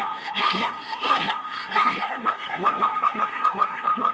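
Zebras barking: a rapid run of short, downward-sliding yelping calls, about three a second, with a steady high whine underneath.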